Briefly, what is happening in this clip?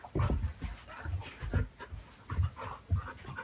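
Two dogs play-fighting, with heavy panting and a run of irregular short scuffles and thuds as they grapple.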